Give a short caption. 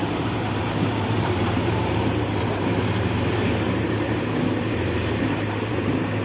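Diesel engines of large hydraulic excavators running steadily under load, a continuous low hum with a noisy wash over it.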